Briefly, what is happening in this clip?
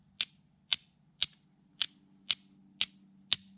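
Carbon-steel fire striker struck against a flint to throw sparks onto char cloth.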